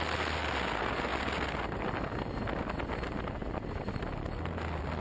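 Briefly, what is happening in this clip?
Wind rushing over an RC plane's onboard camera, with the low hum of the FunCub's electric motor and propeller stepping down in pitch as it throttles back for landing.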